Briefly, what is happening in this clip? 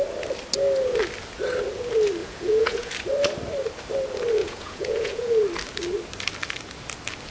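A bird calling.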